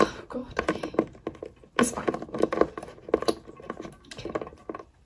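Irregular light clicks and taps of a small plastic Littlest Pet Shop figure being handled and set down on a hard surface. The sound cuts off suddenly near the end.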